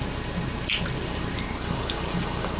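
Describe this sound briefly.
Mouth sounds while chewing a Skittles candy.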